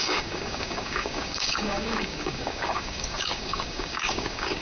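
Close-miked chewing of a mouthful of rice eaten by hand: soft wet mouth smacks with a few sharper clicks, after a short hissy intake at the start.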